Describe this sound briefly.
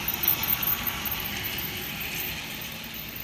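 Toy steam train set passing close by: its wheels click and rattle over the plastic track and its motor whirs.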